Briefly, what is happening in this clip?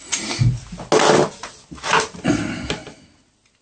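Hand dismantling of a boombox for scrap: irregular clicks, clatters and rattles of small plastic and metal parts being handled, pulled and put down.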